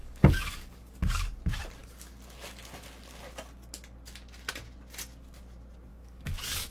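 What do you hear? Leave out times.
Trading cards and their packaging being handled on a table.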